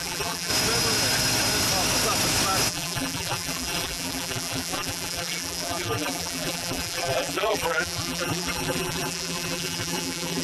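Floatplane's propeller engine running steadily on the water, heard from inside the cabin, with indistinct voices under it now and then.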